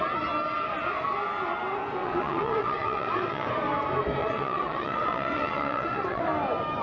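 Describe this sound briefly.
Football players and sideline spectators shouting and cheering together, many overlapping voices with long held shouts.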